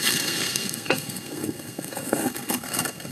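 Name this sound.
handling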